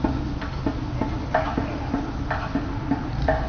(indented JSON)
{
  "title": "Wholesale District, Indianapolis, IN, USA - Indy Street Percussionist",
  "date": "2015-04-29 21:33:00",
  "description": "Binaural recording of street performer playing percussion in downtown Indianapolis. April 29, 2015\nSony PCM-M10, MM BSM-8, Audacity (normalized and fades)",
  "latitude": "39.77",
  "longitude": "-86.16",
  "altitude": "236",
  "timezone": "America/Indiana/Indianapolis"
}